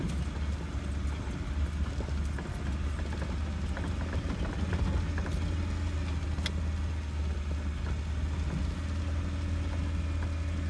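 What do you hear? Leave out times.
Land Rover 90's engine droning steadily, heard from inside the cab while it drives slowly over a rutted, muddy lane, with scattered light rattles and knocks from the bodywork.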